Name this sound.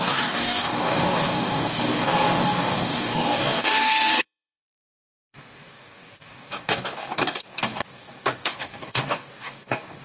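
metalworking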